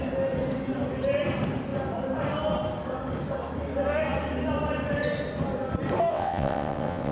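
Indoor football match in a large sports hall: the ball is kicked and bounces on the hard hall floor, the impacts echoing, with players and spectators shouting and calling throughout. A few short high squeaks are also heard.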